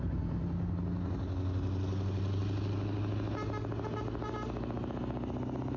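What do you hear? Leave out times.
Heavy Scania truck engines running under load as the rigs with drawbar trailers drive past close by, the deep engine note climbing and dropping several times.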